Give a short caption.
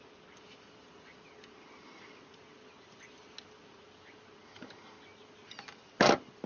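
Small metal parts of a power steering pressure hose fitting being handled by hand.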